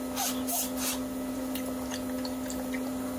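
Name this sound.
noodle slurping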